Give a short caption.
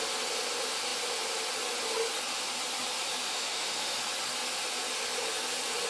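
Belt grinder running with a steady whine while a small sheet-metal scabbard fitting is held to the belt.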